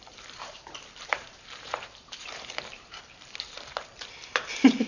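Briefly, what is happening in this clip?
Wooden chopsticks tossing sauce-coated bibim guksu noodles in a ceramic bowl: wet, sticky mixing sounds with scattered light clicks.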